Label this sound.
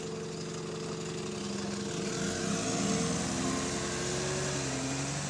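road traffic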